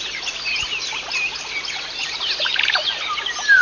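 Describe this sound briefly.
Rainforest ambience: a dense chorus of fast, high chirping animal calls.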